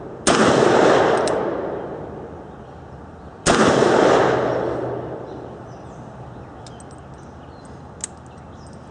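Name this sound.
revolver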